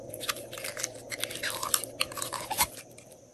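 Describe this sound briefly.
Glossy slime squished, folded and stretched by hand: dense sticky crackling and popping clicks.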